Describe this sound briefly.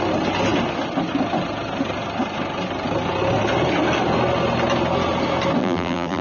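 JCB backhoe loader's diesel engine running under load as it raises its front bucket over a tractor trolley and tips in mud.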